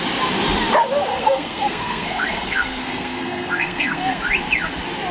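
Small waves breaking and washing up a sandy beach, a steady rush of surf. Several short high squeals that rise and fall in pitch come through it in the second half.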